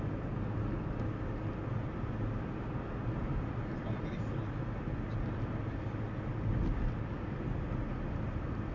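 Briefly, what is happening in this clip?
Car driving on a highway, heard from inside the cabin: a steady low rumble of engine and road noise.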